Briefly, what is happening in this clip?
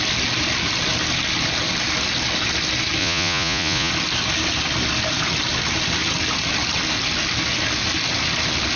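Bathtub tap running, a steady stream of water pouring into a foam-covered bath as the tub fills.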